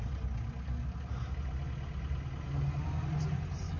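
Engine and road noise of a 1994 Mahindra jeep heard from inside its cab while driving, a steady low drone.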